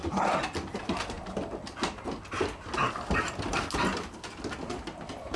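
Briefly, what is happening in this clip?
A Weimaraner and smaller Staffy-cross and Kelpie-cross dogs play-fighting on a wooden deck: scuffling and paws scrabbling on the boards, with short dog whines.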